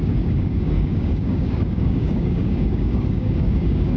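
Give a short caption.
Steady low rumble of jet engines and rushing air heard inside a passenger airliner's cabin, descending on approach to land.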